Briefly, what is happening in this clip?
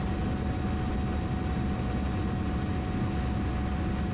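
Helicopter in flight: its rotor and engine make a steady, loud drone with a constant high whine over it.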